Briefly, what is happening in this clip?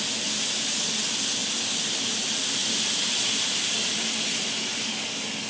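DC-powered N scale model trains running on the track: a steady motor hum with a rushing hiss of wheels on rail, swelling and easing a little as the trains pass closer to and farther from the microphone.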